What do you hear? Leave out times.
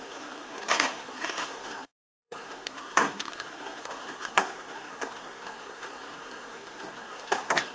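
Scattered clicks, knocks and light metallic clatter of hands working on a solar inverter's sheet-metal cover and wiring compartment.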